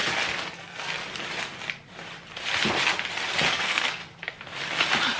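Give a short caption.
Crumpled kraft packing paper crinkling and rustling as it is pulled by hand out of a shipping box, in several loud spells.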